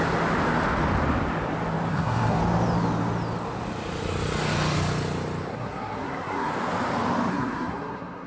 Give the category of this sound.
Sound effects > Vehicles